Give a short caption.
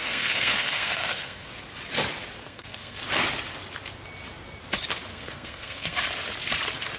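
Dry corn stalks and leaves rustling and crackling as they are pulled and broken.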